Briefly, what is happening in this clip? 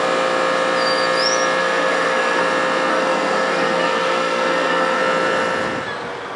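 A steady machine hum with several held tones.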